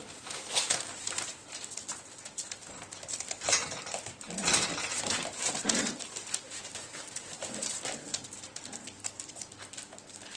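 Puppies playing over a plastic sheet: crackly crinkling of the plastic as they tug and trample it, with soft puppy grunts and whimpers, loudest about three and a half to five and a half seconds in.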